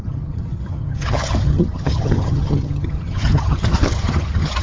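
Hooked mangrove snapper thrashing and splashing at the surface beside a kayak, in bursts of splashing that start about a second in and come again past the middle.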